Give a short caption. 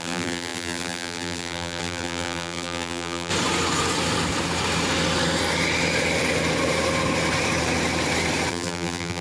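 Kubota DC-105X crawler combine harvester running steadily as it cuts and threshes rice: a constant engine drone mixed with the rattle of the header and threshing machinery.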